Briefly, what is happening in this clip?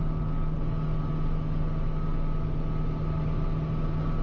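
Kubota M6040 tractor's four-cylinder diesel engine running steadily while plowing snow, a constant drone with a steady high whine above it.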